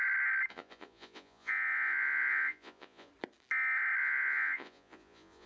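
Emergency Alert System SAME header data tones coming through a portable FM radio's speaker: three buzzy, warbling data bursts about a second long each, a second apart, which encode the start of a tornado warning. Short sharp clicks sound in the gaps between the bursts.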